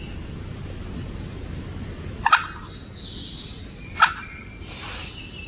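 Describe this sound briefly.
Hand-held friction turkey call worked to imitate a hen's yelps, calling for a gobbler to answer: scattered single yelps and short runs of two to four sharp notes.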